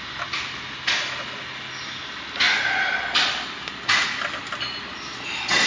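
Small sealed lead-acid battery cases being handled and set down on a hard floor: several short scrapes and knocks at irregular intervals, over a faint steady low hum.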